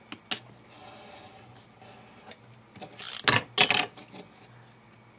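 Steel ruler and craft knife handled on a cutting mat: a few light metallic clicks, then two loud, short clattering sounds about three seconds in.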